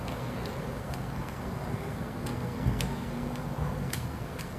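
Small combination padlock's number wheels clicking as a thumb turns them notch by notch: about ten faint, irregularly spaced clicks.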